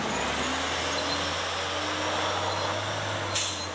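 City street traffic with a steady low engine rumble from idling vehicles, and a short high hiss a little before the end.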